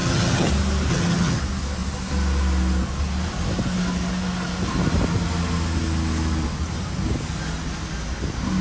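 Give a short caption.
Shacman F3000 dump truck's diesel engine pulling the truck along, heard inside the cab. Its low note changes in steps several times as the driver works through the gears.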